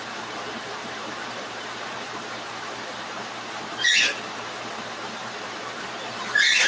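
Pet cockatiel calling: two short, high-pitched calls about two and a half seconds apart over faint room tone.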